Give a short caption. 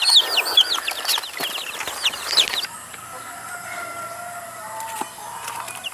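A box of week-old chicks peeping.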